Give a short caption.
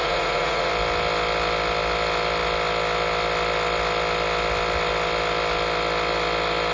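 A Milwaukee air pump runs steadily with an even motor whine. It is pumping against about 110 to 116 PSI to inflate a Tesla Model S's sagged front air suspension, which is rising only slowly.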